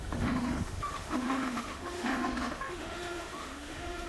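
Penguins in a colony calling, with several harsh pitched calls following one another about a second apart.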